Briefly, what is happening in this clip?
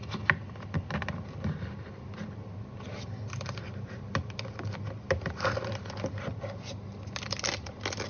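Crinkling and rustling of a clear plastic sleeve as a Zippo lighter is worked out of its box and slid out of the bag, with small taps and scrapes of handling.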